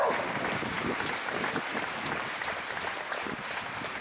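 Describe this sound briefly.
A large crowd applauding.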